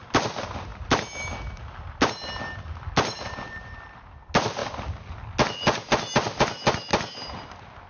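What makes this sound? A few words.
gunshots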